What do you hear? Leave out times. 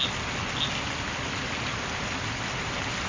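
Steady rush of a fast-flowing stream.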